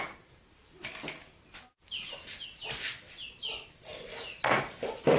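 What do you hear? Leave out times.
Large knife chopping raw meat on a round wooden chopping block.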